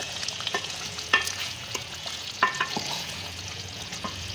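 A spatula stirring thick mutton curry in a metal pot, with scattered scrapes and knocks against the pot over a steady sizzle. The curry is being cooked down to dry off its water.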